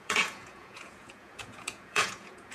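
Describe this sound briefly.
Metal potato masher mashing cooked apples in a non-stick frying pan, its head tapping against the pan bottom in irregular clusters of sharp clicks.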